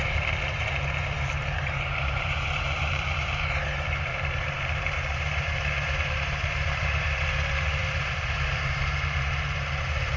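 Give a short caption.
Farm tractor's diesel engine running steadily under load as it pulls a disc harrow, a continuous hum that gradually grows fainter.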